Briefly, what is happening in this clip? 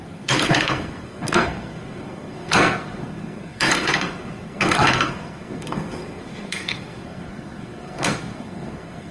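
Industrial cylinder-arm sewing machine stitching leather.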